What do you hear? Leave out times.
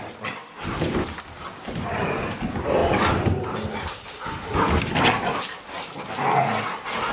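A group of dogs barking during rough play, many sharp barks in quick succession.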